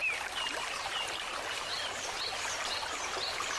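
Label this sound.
stream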